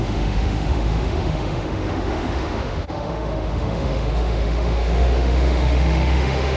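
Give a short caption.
Diesel city buses and street traffic running past.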